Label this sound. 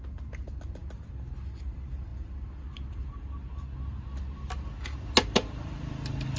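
trowel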